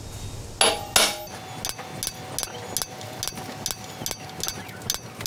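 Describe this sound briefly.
A small hammer tapping a metal punch into the rim of a wooden bowl, stamping a decorative pattern: a few single taps.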